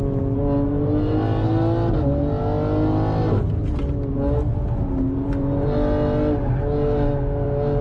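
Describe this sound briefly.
BMW G80 M3's twin-turbo straight-six heard from inside the cabin on track, its pitch climbing under acceleration and dropping back several times at shifts or braking, over steady low tyre and road rumble.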